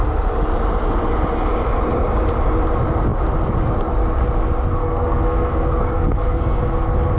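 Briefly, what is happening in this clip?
Super73 RX electric bike riding at a steady cruise: wind buffeting the microphone and tyres on asphalt, over a steady whine from the bike's electric motor.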